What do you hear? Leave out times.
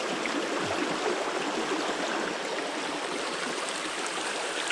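Shallow creek water rushing steadily over a rocky riffle.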